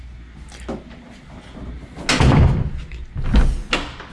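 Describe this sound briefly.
A panelled interior door being handled and swung open: a series of clicks and knocks.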